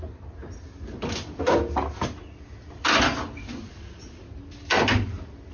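Fox-body Mustang hood being handled: lowered and pressed down over the engine, then lifted back up and set on its prop rod. This gives several separate knocks and clunks, the sharpest about one and a half seconds in.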